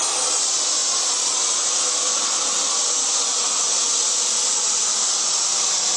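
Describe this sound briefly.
Propane wand torch burning with a loud, steady rushing hiss as the flame is played over cladding boards.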